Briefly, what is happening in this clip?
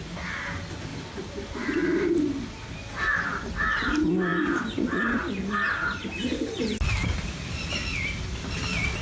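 Birds calling.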